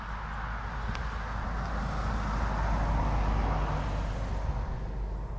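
A vehicle passing by: a rushing road noise that swells to a peak about halfway through and then fades away.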